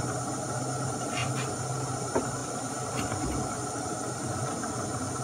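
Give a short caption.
Gas canister stove burner running with a steady hiss under a stainless steel Esbit coffee maker as the water heats toward brewing.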